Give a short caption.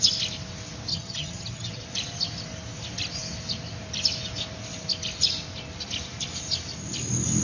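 Night-time outdoor ambience: a steady high insect trill, with many short chirps scattered throughout.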